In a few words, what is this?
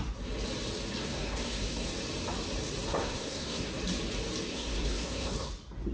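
water tap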